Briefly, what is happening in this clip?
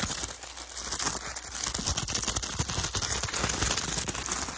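Close-miked ASMR handling of a small white cup.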